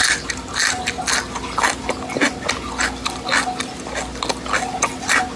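A person chewing a bite of raw cucumber: wet, crisp crunches about twice a second, loudest at the start and growing fainter as the mouthful is chewed down.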